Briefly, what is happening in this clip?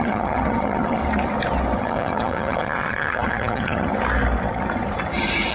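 Wind rumbling unevenly on the microphone over the steady rolling noise of an electric fat bike on a trail, with a few light clicks and rattles.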